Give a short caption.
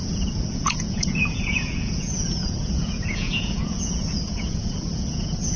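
Insects chirring steadily in a high, rapidly pulsing drone, with scattered short chirps and sharp clicks over it.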